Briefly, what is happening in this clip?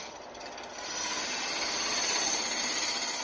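Hand sanding of a spinning workpiece on a wood lathe.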